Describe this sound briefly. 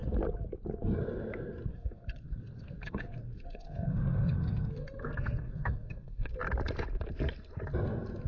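Muffled underwater sound of a diver entering the water: bubbles rushing and gurgling past the camera, with a low rumble and many scattered clicks and knocks.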